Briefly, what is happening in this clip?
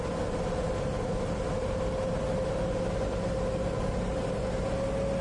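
Heavy truck's diesel engine running on the road through a 'wolf' (srigala) whistle exhaust. The exhaust gives one steady howling tone over the engine's low rumble.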